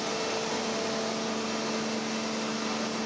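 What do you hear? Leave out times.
Giddings & Lewis PC40 CNC table-type horizontal boring machine running under power: a steady machine hum with a constant whine over a noisy rush, unchanging.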